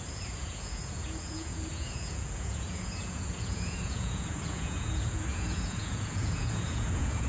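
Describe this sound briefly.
Steady high-pitched drone of insects.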